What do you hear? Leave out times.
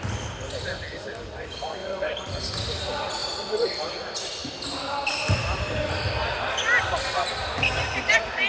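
A basketball being dribbled and bouncing on a hardwood gym floor, repeated thuds through the whole stretch, with players' voices and short sharp shoe and court noises echoing in a large hall.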